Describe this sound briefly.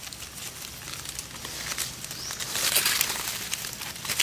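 Dry leaf litter crackling and rustling as a gloved hand and a knife dig mushrooms out of the forest floor, with many small scattered clicks and snaps.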